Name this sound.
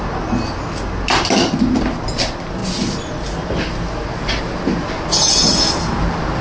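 dental instruments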